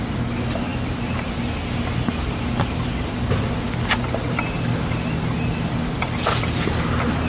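A fledgling songbird gives short, high, thin chirps every second or two over a low steady hum.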